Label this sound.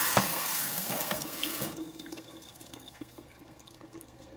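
sink tap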